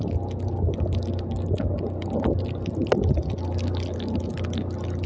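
Small motorcycle engine running steadily at low speed over a muddy, rutted dirt track, with frequent short knocks and rattles from the bumps.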